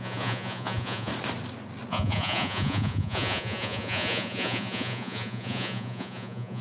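Plastic shipping pouch being handled and opened, rustling and crinkling irregularly, loudest about two to three seconds in. A steady low hum runs underneath.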